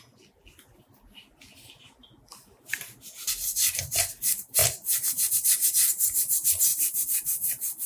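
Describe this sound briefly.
Stiff-bristled brush scrubbing a wet, slotted metal part of an antique scale held in a gloved hand, cleaning off loosened rust and grime. Fast back-and-forth strokes come in bursts with short pauses between.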